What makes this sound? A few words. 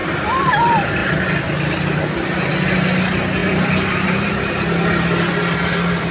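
kitten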